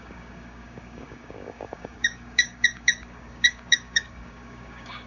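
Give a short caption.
Squeaker in a plush dog toy squeaking as a puppy bites and chews it: quick runs of two to six short squeaks, all at the same high pitch, repeated several times.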